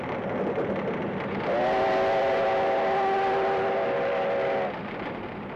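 Steam locomotive running at speed, the steady rush and rattle heard from the cab, with one steady whistle blast of about three seconds starting about one and a half seconds in.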